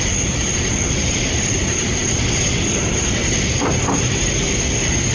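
Crickets chirping at night in a steady high trill over a low steady rumble, with two brief faint sounds about three and a half seconds in.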